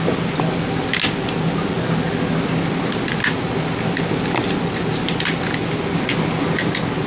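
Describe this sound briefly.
Plastic parts of a Bandai Dino Megazord toy's saber-toothed tiger Zord clicking and snapping as they are folded by hand: scattered sharp clicks at irregular intervals.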